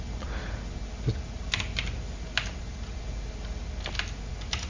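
Computer keyboard typing: a handful of separate keystrokes, a few at a time with pauses between them, as a short terminal command is entered.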